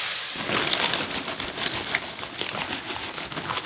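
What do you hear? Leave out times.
Spotted bass fillets sizzling in butter in a frying pan.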